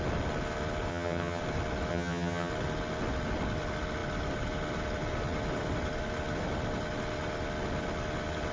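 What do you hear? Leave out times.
Motorized bicycle's small kit engine running steadily at cruising speed while riding, an even drone with no change in pitch.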